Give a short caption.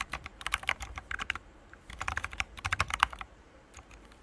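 Typing on a Plaid 40% ortholinear mechanical keyboard with clicky Everglide Jade switches and MT3 PBT keycaps: a fast, dense stream of key clicks in runs.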